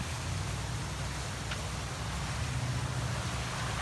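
Steady outdoor background noise, an even hiss over a low rumble, with one faint click near the middle.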